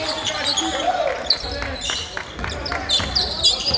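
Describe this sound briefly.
Live basketball game sound in a school gym: a basketball bouncing on the hardwood, with players and spectators calling out, all echoing in the large hall.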